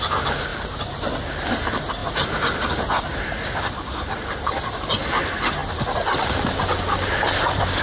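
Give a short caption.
A Bernese Mountain Dog and a Czechoslovakian Wolfdog play-wrestling, with dog panting and many short scuffs and rustles throughout.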